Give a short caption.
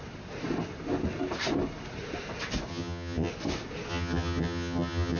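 Pipe clamps being tightened on a glued-up block of wood strips: a string of separate light clicks and knocks from the metal clamp parts and the wood.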